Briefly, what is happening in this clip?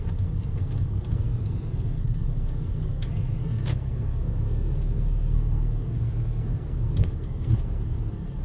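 A car driving along a road, its engine and tyre noise a steady low rumble heard from inside the cabin, with a few small clicks.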